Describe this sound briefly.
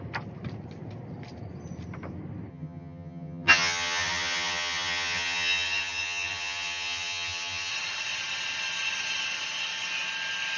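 Electric power tool running steadily with a high whine while working wood.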